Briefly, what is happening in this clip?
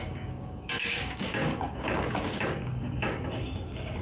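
Hard plastic toy track pieces clicking and clattering onto a glass tabletop as they are taken out of a cardboard box, with packaging rustling.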